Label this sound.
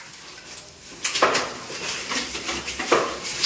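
power drill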